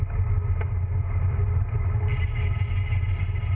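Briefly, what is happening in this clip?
Wind rushing over the microphone and tyre rumble from a road bicycle descending, heavy and steady throughout.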